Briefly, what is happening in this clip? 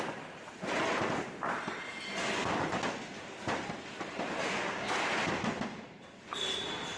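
Frozen whole mangoes clattering and knocking against one another and a stainless steel table as they are pushed and handled, a dense run of hard knocks.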